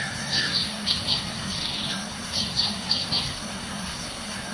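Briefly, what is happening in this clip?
Birds calling in rural greenery: runs of short, sharp high chirps repeated in quick groups of three to six.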